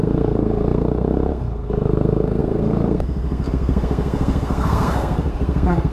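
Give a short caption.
A Bajaj Pulsar RS200's single-cylinder engine running as the motorcycle rides along.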